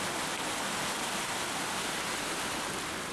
Plage du Pont, Saint-Malo, France - pont's beach
Field recording of the waves on the rocks taken with H4n in stereo mode.
Taken from the rocks, close to the sea.
Nice weather, no wind.
Seagulls.
23 December 2016, 09:22